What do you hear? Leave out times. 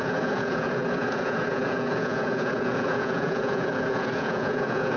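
Steady, loud roar of a stove burner under a large pot of boiling water, with a few faint clinks of the steel ladle against the pot.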